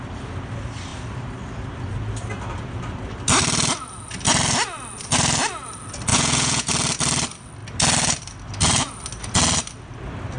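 Pneumatic impact wrench rattling in a series of short bursts, about eight of them, starting about three and a half seconds in, as the wheel's lug nuts are run down and tightened.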